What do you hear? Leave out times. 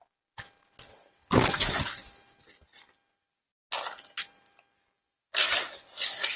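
Footsteps crunching through dry leaf litter and twigs, with brush scraping past, in about ten uneven bursts.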